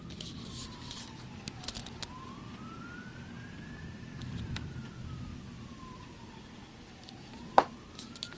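A siren wailing slowly up and down, about one rise and fall every five seconds, over a steady rain-and-storm hiss. Scattered small ticks and one sharp tap near the end.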